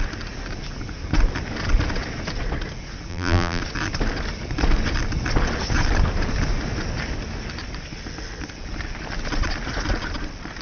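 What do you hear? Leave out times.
Mountain bike ridden fast down a dirt forest trail: the tyres rumble over the ground and the bike rattles over rocks and bumps.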